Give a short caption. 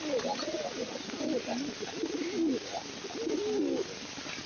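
Domestic pigeons cooing in the loft.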